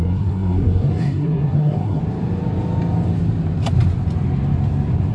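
Car driving along a road, heard from inside the cabin: a steady low engine and road rumble, with a single click about three and a half seconds in.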